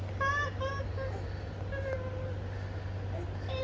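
A baby making short, high-pitched squeals and coos, several in a row, over a steady low hum.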